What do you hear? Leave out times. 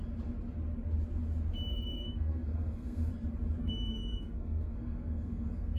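Elevator car travelling upward: a steady low rumble and hum of the moving car.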